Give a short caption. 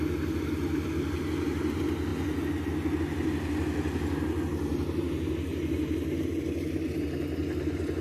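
Rice combine harvester's engine running steadily in the field, a constant drone that neither rises nor falls.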